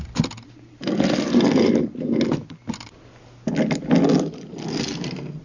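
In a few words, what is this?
toy train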